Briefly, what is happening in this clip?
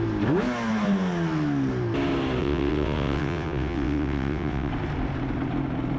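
Two-stroke motorcycle engine heard on board as the bike rides off.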